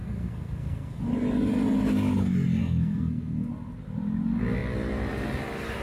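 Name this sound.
vehicle engine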